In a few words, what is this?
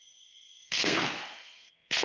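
rifle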